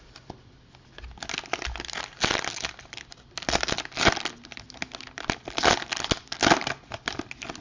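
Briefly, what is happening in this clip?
Plastic wrapper of a trading-card cello pack crinkling and tearing as it is pulled open by hand.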